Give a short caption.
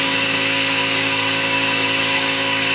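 Pressure washer running steadily at a constant pitch, with the hiss of its rotary surface cleaner spraying across stone pavers.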